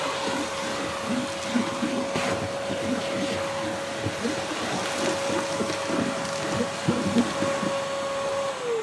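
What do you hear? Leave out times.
Bagless cylinder vacuum cleaner switched on.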